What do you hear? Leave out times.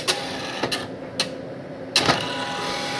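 StorageTek SL48 tape library's robotic picker at work: its drive motors whine in short runs that start and stop, over a steady hum.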